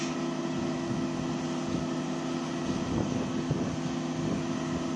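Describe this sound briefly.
AW7120 rice combine harvester's engine and unloading auger running steadily as it empties harvested rice grain into a truck bed, a constant low engine hum over a steady hiss.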